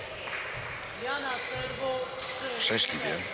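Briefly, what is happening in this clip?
Badminton hall sound: sharp racket-on-shuttlecock hits and footfalls from several courts, with short sneaker squeaks on the court floor, all echoing in the big hall.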